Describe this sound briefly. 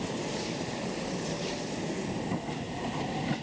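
Seibu 30000 series electric train pulling out of the station: its traction motors whine in several tones that climb steadily in pitch as it gathers speed, over the steady rumble and clatter of wheels on rail.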